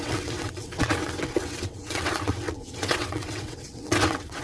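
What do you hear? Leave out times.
Gym chalk blocks being crushed and crumbled by hand, a continuous irregular crunching and crackling as pieces and powder break apart and fall onto a pile, over a steady low hum.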